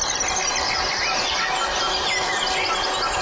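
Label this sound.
birds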